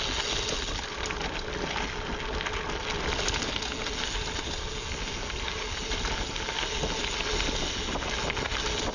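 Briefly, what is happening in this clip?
Gravel bike rolling over a loose gravel fire road: a steady crunch and rattle of tyres on stones, with wind buffeting the microphone.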